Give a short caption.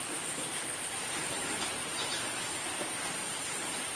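Steady high-pitched drone of insects, with a few faint ticks and rustles.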